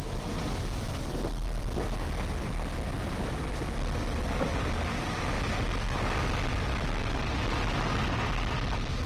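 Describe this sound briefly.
2019 Suzuki Jimny's 1.5-litre four-cylinder petrol engine pulling the car along a rough dirt track, picked up by a microphone on the bonnet, with heavy wind buffeting and scattered knocks from the uneven ground.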